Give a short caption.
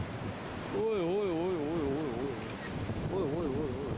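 Strong wind buffeting the microphone over heavy surf breaking on the rocks below.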